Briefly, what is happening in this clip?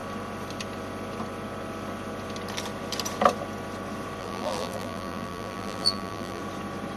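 Wacker Neuson 28Z3 mini excavator's diesel engine running steadily, with a few scattered clicks and knocks.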